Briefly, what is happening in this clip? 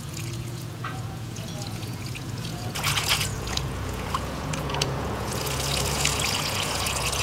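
Water pouring and trickling as fresh herbs are rinsed in a plastic bowl and the water is drained off onto the ground, with light clicks from handling the greens and bowl. The pouring comes in two main spells.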